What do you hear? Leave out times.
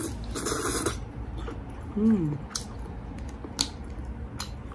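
Close-up eating sounds: a person chewing cup udon noodles, with several short noisy bursts as the noodles are slurped.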